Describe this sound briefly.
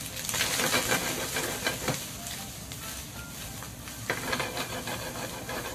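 Bacon and sliced mushrooms sizzling in a nonstick frying pan, stirred and tossed with wooden chopsticks that click and scrape against the pan.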